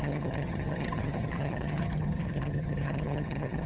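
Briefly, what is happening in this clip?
Steady loud rush of water and wind from a Hobie Cat 16 catamaran sailing fast, with a low hum that fades in and out.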